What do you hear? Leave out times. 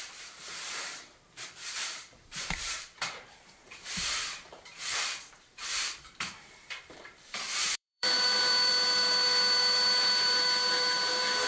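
A broom sweeping a dusty bare floor in irregular strokes.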